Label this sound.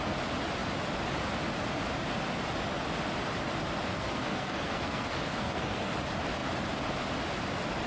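stream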